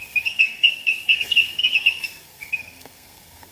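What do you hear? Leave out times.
Ducklings peeping.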